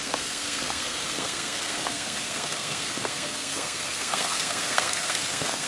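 Water pouring from a spring spout and splashing onto a drain grate, a steady rain-like patter that grows a little louder about four seconds in, with scattered steps on the paving.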